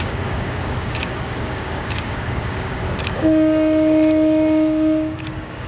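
Japanese-built Kiha 183 diesel railcar sounding its horn, one steady blast of about two seconds starting about three and a half seconds in, over a steady low rumble.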